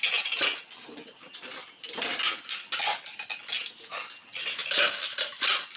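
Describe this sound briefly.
Irregular metallic clinks and knocks from a steel tire-clamping stand being worked, its jaws and hand wheel clattering as a truck tire is handled and clamped.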